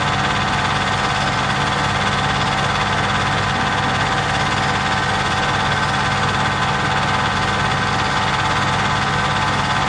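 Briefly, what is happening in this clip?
Steady mechanical whir and hum that does not change with the picture cuts: a film projector running while the old footage plays.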